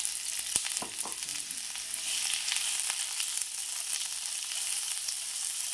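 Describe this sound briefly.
Sliced onions dropped into hot oil in a cast-iron skillet, sizzling: the sizzle starts suddenly as they go in and holds steady while they are stirred with a wooden spoon.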